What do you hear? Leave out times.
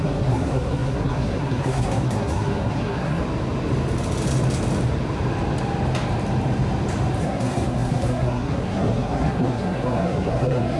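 Kawasaki C751B electric train running on the track, heard from inside the car.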